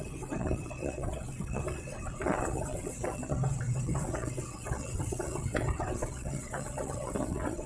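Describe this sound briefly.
Vehicle running through a road tunnel: a low steady hum with dense rattling and clicking.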